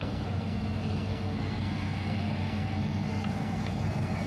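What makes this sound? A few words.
excavator engine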